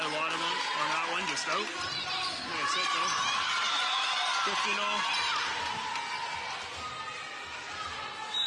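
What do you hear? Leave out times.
An indoor volleyball match in a large gym: the ball being bounced and struck, with players and spectators calling out across the hall.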